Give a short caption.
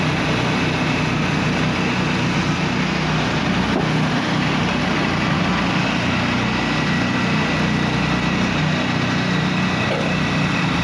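Steady running of small gasoline engines, among them the engine of a portable bandsaw sawmill.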